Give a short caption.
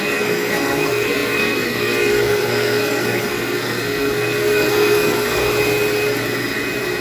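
Upright vacuum cleaner running and being pushed back and forth over carpet, a steady motor whine over rushing air. The level swells and dips gently with the strokes as it picks up dry soil, the dry-vacuuming pass before hot-water extraction.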